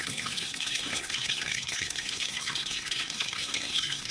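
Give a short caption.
Three-tier garden fountain running, water trickling and splashing steadily from the tiers into the basin.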